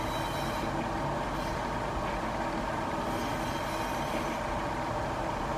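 Steady background hum with a few faint constant tones, with no distinct events or changes in level.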